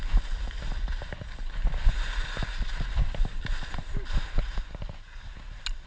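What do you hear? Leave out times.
Wind buffeting a body-mounted camera's microphone during a fast run down a groomed ski slope, a constant deep flutter.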